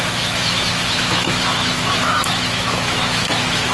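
Eating utensils clicking against ceramic bowls, a few sparse taps, over a steady low hum, with faint calls of poultry in the background.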